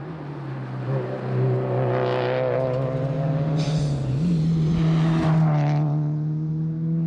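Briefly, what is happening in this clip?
Subaru WRX STI rally car's turbocharged flat-four engine revving hard through the gears as it passes by several times at speed.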